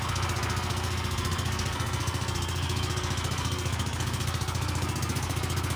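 Small engine of a motorized outrigger boat (bangka) running steadily under way, a rapid, even chugging, with a steady hiss over it.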